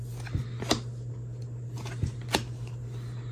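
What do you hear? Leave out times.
Trading cards being handled and flipped through.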